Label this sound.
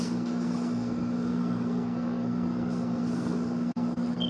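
electric motor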